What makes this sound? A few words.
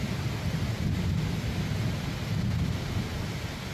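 thunder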